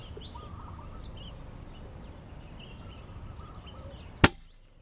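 Small birds chirping over a steady high whine, then a single sharp rifle shot about four and a half seconds in, the loudest sound by far, fired through a telescopic sight at a bird in a treetop.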